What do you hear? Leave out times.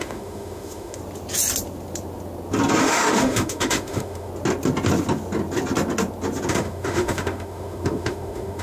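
Sheet-metal wood stove box being handled and fitted together: scattered metal clinks, knocks and scrapes.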